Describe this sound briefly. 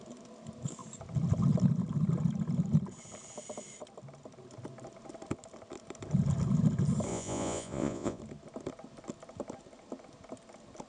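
Scuba diver breathing underwater through a regulator.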